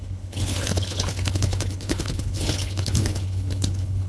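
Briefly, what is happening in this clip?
Kurrichane thrush bathing in a shallow water bath, its wing-flapping splashing in bursts.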